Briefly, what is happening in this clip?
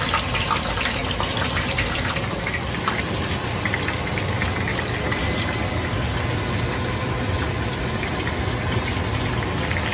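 Hot oil sizzling and crackling steadily as shrimp tempura deep-fries in a small saucepan.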